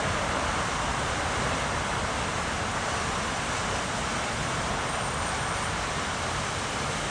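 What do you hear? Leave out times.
Steady road traffic noise from cars and vans crossing a bridge: an even rush with no single vehicle standing out.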